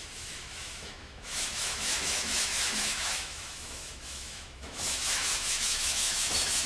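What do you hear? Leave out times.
Hand-sanding a Land Rover bonnet's bare metal panel.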